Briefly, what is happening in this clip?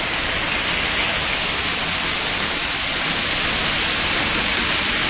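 Polythene gusseting machine running, its printed plastic film web running over the steel rollers: a steady, loud rushing noise with a high hiss on top.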